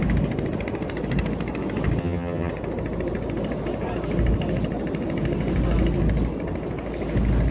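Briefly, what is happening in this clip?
Steady noise of a boat under way on the river.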